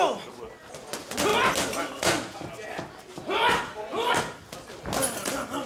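Boxing gloves landing on focus mitts in quick combinations: sharp smacks at irregular intervals, with a flurry of three near the end.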